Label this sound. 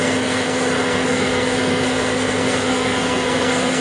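vacuum cleaner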